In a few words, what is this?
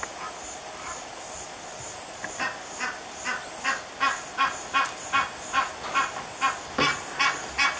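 goose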